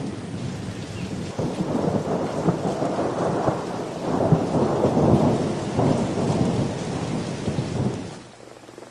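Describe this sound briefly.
A loud, continuous low rumble with a hiss over it that swells and eases.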